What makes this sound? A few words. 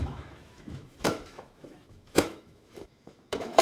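ball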